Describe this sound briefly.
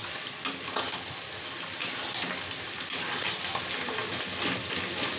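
Sliced onions sizzling in hot oil in a steel kadhai, with a spatula scraping and knocking against the pan in irregular strokes as they are stirred.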